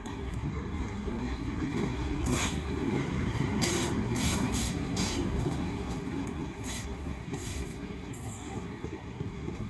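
Class 37 diesel locomotive passing close by with its English Electric V12 engine running, hauling two unpowered Class 466 electric units in tow: a loud rumble that swells to its loudest about four seconds in. A run of short sharp wheel clatters and squeals comes in the middle of the pass, then a steadier rumble as the towed coaches roll by.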